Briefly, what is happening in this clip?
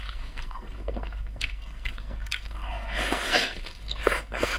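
Close-up mouth sounds of biting and chewing a large boiled dumpling with a soft, wet filling: moist smacking and chewing clicks throughout.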